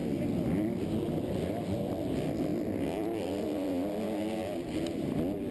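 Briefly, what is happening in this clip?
Motocross bike engine heard from on board under race load, revving up and down over and over as the rider works the throttle and gears.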